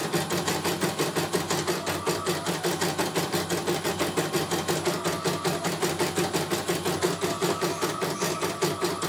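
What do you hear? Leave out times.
CNY E900 computerized embroidery machine stitching a design: a fast, even chatter of needle strokes as the hoop carriage steps the fabric along.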